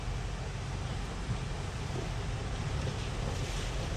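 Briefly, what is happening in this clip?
Inside the cab of a 4x4 fording a river: the engine's low drone runs under a steady rush of water splashing against the vehicle.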